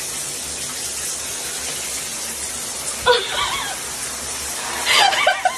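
Shower spray running steadily onto a bathtub floor, with a person laughing briefly about three seconds in and again, in several quick laughs, near the end.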